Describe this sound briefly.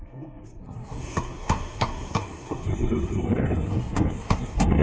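Hammer knocking nails while vinyl siding is fixed to a shed wall.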